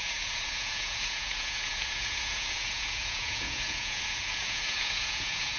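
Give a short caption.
Rice frying in a hot pan with a steady sizzle as it is stirred and tossed.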